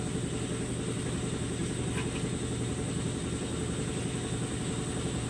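A steady mechanical drone with a strong low hum, like running shop machinery, with one faint click about one and a half seconds in.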